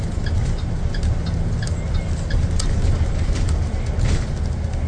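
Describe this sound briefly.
School bus driving at road speed: a steady low rumble from the engine and tyres, heard inside the cab, with scattered rattles and clicks from the bus body.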